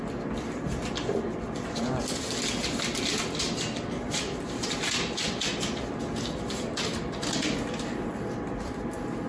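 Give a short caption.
Australian Labradoodle puppies, four weeks old, moving about on newspaper and bedding.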